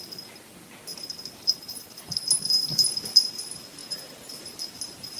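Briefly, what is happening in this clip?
High-pitched squeaking of a dog's squeaky toy as a puppy chews and carries it, in spells of squeaks.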